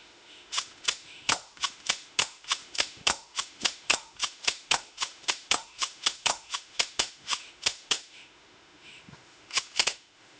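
Rapid airsoft fire at a crushed aluminium can: a quick string of about two dozen sharp cracks, three or four a second, stopping about 8 s in, then two more cracks near the end.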